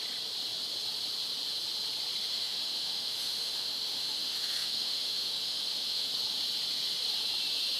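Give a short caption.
Rainforest insect chorus: a steady high, shrill drone of many insects, with a few brief higher chirps and clicks over it.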